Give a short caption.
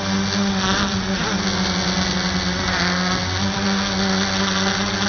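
Walkera QRX350 quadcopter's motors and propellers buzzing steadily while it holds a hover.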